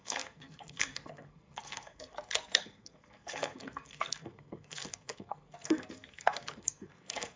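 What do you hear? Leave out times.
Clear slime squelching and popping wetly as hands press and stretch it in a glass bowl.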